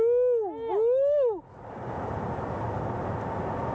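A loud, high-pitched two-part whoop in the first second and a half. It is followed by steady road and wind noise inside the cabin of a Toyota bZ4X electric SUV under hard acceleration.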